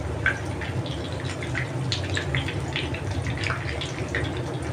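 Chicken patties shallow-frying in hot oil: a steady sizzle with frequent small crackles and pops.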